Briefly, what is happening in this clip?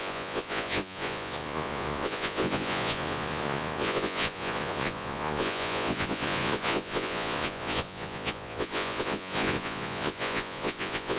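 Fireworks display.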